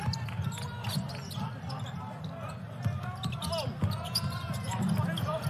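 Live basketball court sound: a ball bouncing on the hardwood floor and short squeaks of sneakers on the court, over steady arena crowd noise.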